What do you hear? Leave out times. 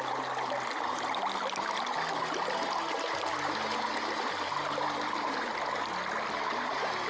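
Shallow river water rushing and splashing over flat rock ledges right at the microphone, a dense steady burble full of small splashes.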